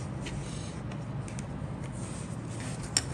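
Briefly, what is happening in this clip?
Small plastic model kit parts clicking, tapping and scraping as they are handled and set down on a cutting mat, in scattered irregular bursts over a steady low hum.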